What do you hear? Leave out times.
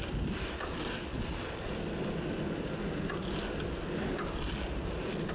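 Wind rushing over a chest-mounted action camera's microphone while riding a bicycle along a paved path, with a steady rumble and scattered light clicks and rattles from the bike.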